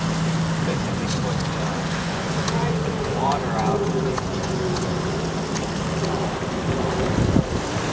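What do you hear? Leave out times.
Distant jet roar from the Blue Angels' F/A-18 Hornets flying in formation.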